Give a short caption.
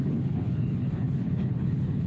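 A motorcycle on the move at a steady speed: its engine running under a constant, dense rush of noise.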